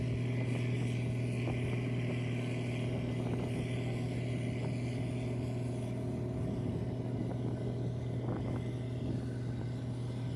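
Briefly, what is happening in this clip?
An engine idling with a steady, low, unchanging hum.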